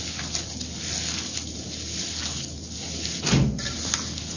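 Gloved hands kneading çiğ köfte (fine bulgur, spice paste and parsley) in a metal pan: faint, repeated squishing and rustling strokes, with one dull thump about three and a half seconds in.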